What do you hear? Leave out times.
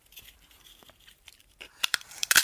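People biting and chewing crunchy dry snacks, sweetened puffed wheat among them, in irregular crunches.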